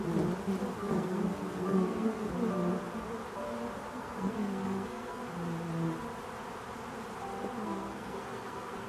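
A crowd of honeybees buzzing: a dense hum of many overlapping wingbeat tones that shift in pitch.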